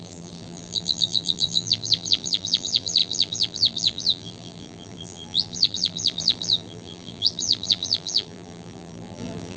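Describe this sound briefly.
White-headed munia singing.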